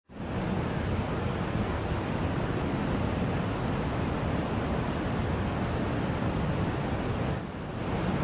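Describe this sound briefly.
Loud, steady rushing noise with no tone in it, starting and stopping abruptly.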